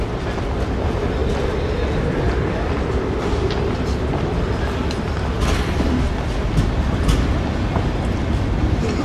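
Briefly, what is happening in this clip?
A train running close by: a steady low rumble with rail clatter.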